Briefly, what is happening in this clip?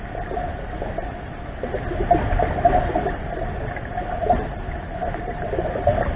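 Muffled underwater sound picked up by a submerged camera: a low rumble of moving water with a faint steady hum and scattered small crackles and clicks.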